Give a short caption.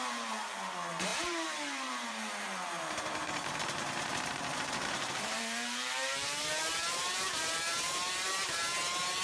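Suter MMX 500 two-stroke V4 racing engine revved hard in a long series of quick blips, each one a sharp rise in pitch falling back.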